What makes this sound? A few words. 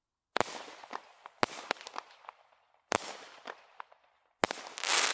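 firework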